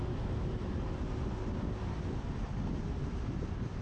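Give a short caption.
Motorbike engine running on the move, with road and tyre noise and wind buffeting the microphone.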